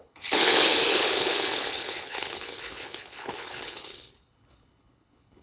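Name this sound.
spilling pieces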